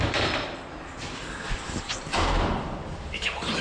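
A front door being pushed open and swinging shut, with one heavy thud about two and a half seconds in.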